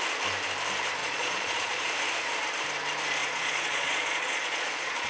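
Tefal electric mini chopper running steadily, its blades whirring through red chillies, garlic and shallots with a little oil and water to make a sambal paste. The motor cuts off suddenly near the end.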